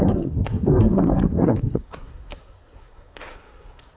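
Running footsteps on asphalt: a quick train of shoe strikes, with a louder rough rumbling noise over them for the first two seconds, after which the steps go on more quietly.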